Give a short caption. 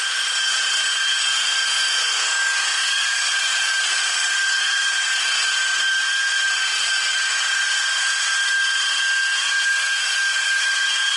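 Electric rotary buffer running steadily at 1800 RPM with a double-faced wool pad, buffing rubbing compound into clear-coated car paint: a steady whine from the motor over the rub of the pad on the paint.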